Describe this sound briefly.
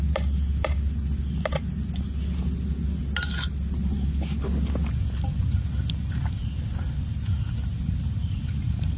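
Scattered clicks and knocks of camp cooking utensils: a spoon scraping and tapping against a stainless steel cup as food is spooned into it from a plastic container, over a steady low background hum.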